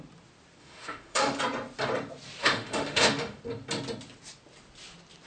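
Clanks and knocks of metal crossbars being fitted into the metal frame of an IKEA FREDDE desk, a run of them through the middle, then fainter handling near the end.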